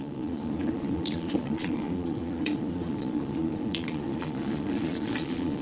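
A person chewing a mouthful of soft falafel taco with lips closed: wet, squishy mouth sounds with a few sharp clicks, over a steady low hum.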